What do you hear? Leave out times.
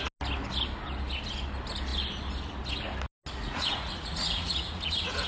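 Many small birds chirping, short high chirps crowding over one another without pause.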